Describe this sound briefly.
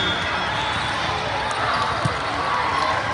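Busy indoor volleyball hall: many voices chattering, with volleyballs being hit and bouncing on the courts.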